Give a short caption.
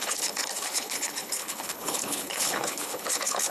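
Hand ratchet clicking in rapid runs while the small screws holding down an outboard's water pump housing are backed out.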